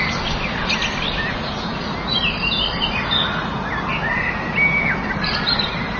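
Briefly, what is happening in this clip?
Several birds chirping and calling in short, overlapping notes and trills over a steady background hiss of forest ambience.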